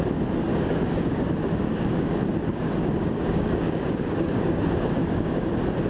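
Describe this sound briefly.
Sport motorcycle engine running at a steady, unchanging speed while riding, under heavy wind rush on the camera's microphone.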